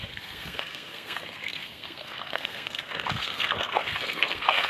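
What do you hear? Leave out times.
Footsteps on a wet, muddy path beside a rice paddy, with splashing.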